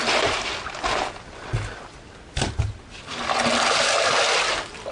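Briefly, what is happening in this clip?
Water and mud splashing and sloshing in a flooded drainage trench as old corrugated drain pipe is pulled out of it, in two longer stretches.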